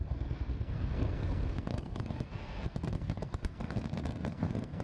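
Aerial fireworks barrage: overlapping shell bursts make a continuous low rumble of booms, with dense crackling from about two seconds in.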